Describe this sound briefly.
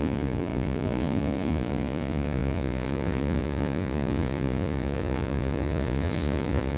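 LHB passenger coaches of a departing express train rolling past: a steady rumble of wheels on rail, with irregular clicks as the wheels cross rail joints.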